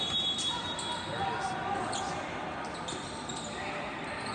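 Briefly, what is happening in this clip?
Volleyball rally in a large sports hall.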